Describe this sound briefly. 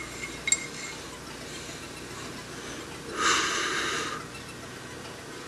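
A man breathing and sipping from a ceramic mug in a quiet room.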